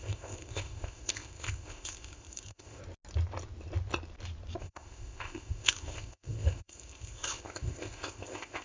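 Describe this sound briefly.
Close-miked eating: crisp fried and roasted food being bitten, crunched and chewed, with wet mouth clicks throughout.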